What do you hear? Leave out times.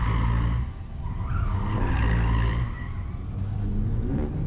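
Hyundai i30N Performance's 2.0-litre turbo engine working hard while its front tyres squeal through tight turns around cones. The tyre squeal comes and goes in waves, and the engine note rises and falls.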